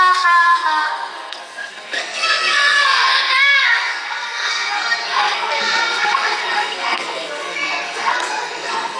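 Children singing a held note that ends about a second in, then many children's voices chattering and calling out at once in a large hall.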